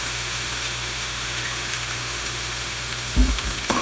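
Sliced beef and onion sizzling steadily in a frying pan as soy sauce is spooned in over low heat, with a low knock and a couple of clinks about three and a half seconds in.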